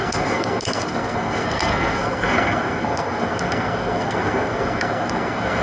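Sharp metallic clicks of a .45 high-capacity 1911 pistol's parts being handled and fitted together during reassembly: about five clicks, most in the first two seconds, including a quick pair just before one second, and one more about five seconds in, over a faint steady hum.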